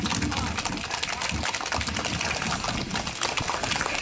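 A steady low rumble with faint, indistinct voices underneath.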